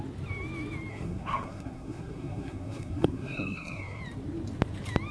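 Newborn puppies squeaking and whining: several thin, high, wavering cries that dip and rise in pitch, with a few sharp clicks in the second half.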